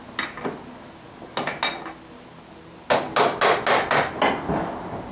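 Hammer blows on a steel bar, driving the motor mount bolt out of a GY6 scooter engine. A few light taps come first, then a quick run of about six sharp metallic strikes, each with a short ring, and one more hard strike near the end.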